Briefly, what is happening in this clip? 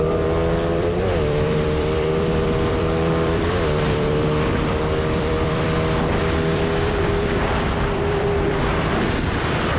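Motorcycle engine at speed, heard from an onboard camera with air rushing over the microphone.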